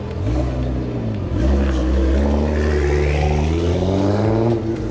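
Nissan R35 GT-R's twin-turbo V6 accelerating away, loud, with a drop in engine pitch about one and a half seconds in, like a gear change, and the note climbing again before it eases off near the end.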